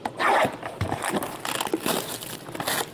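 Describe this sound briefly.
Hands unwrapping and handling shrink-wrapped cardboard trading-card pack boxes: crinkling plastic wrap and cardboard rubbing and scraping in irregular bursts.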